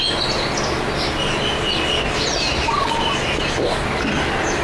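Scattered bird chirps and short whistled calls over steady low background noise.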